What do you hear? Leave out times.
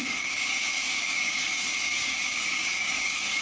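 Large vertical band saw running steadily while wooden boards are fed through the blade, a loud, unbroken, mostly high-pitched rushing noise.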